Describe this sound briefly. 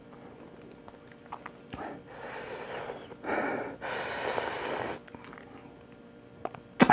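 A man breathing hard in repeated noisy, hissing gasps and exhalations, some starting abruptly, through an open mouth and clenched teeth: his reaction to the burning heat of the extremely hot chili chip he has just eaten.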